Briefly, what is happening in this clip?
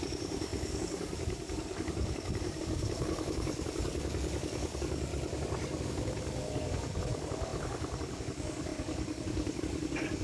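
An engine running steadily at a constant speed, with a fast, even pulse that does not change.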